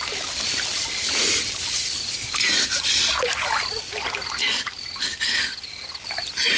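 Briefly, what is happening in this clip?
Crickets chirping steadily, with several short splashes and trickles of water from a swimming pool.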